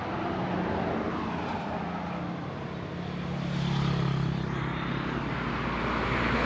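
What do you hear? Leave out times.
Road traffic passing close by: several motor vehicles go by one after another.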